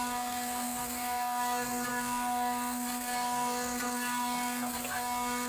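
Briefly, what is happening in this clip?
CNC milling machine spindle running steadily.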